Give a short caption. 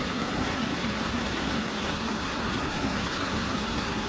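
Märklin model iron ore train running past.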